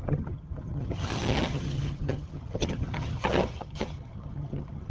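A Yeti hard cooler on a kayak being opened and a fish put on ice: clicks and knocks from the lid and latches, and a rustle of ice and bag about a second in, over low wind rumble on the microphone.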